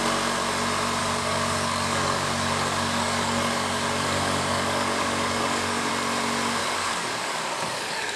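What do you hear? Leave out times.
Electric jigsaw running.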